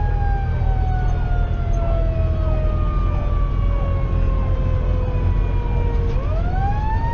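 Federal Q2B mechanical siren coasting down in a long, slow falling wail, then spun back up in a quick rising whine about six and a half seconds in. Under it, the fire engine's Detroit Series 60 diesel runs as a steady low rumble, heard from inside the cab.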